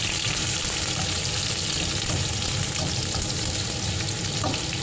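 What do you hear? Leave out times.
Sliced onions and garlic sizzling in hot oil in a frying pan, loudest just after the onions go in and slowly quieting, with occasional sharp clicks of a spatula stirring against the pan.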